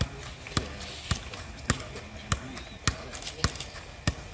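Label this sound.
football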